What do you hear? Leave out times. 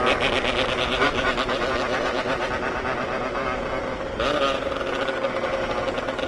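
Yamaha RX-King two-stroke single-cylinder motorcycle engine running on the move.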